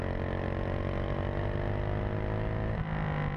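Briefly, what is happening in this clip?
Racing kart engine at full throttle, heard onboard. Its pitch climbs steadily along the straights and drops sharply when the driver lifts for the corners.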